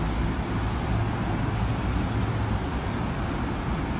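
Steady road traffic noise: a continuous low rumble of passing vehicles with no distinct events.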